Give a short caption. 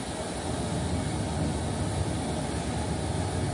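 Steady low rumble of background noise with indistinct voices mixed in.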